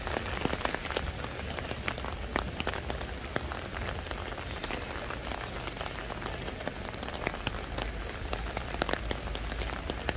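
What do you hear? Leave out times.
Steady rain falling on a wet street.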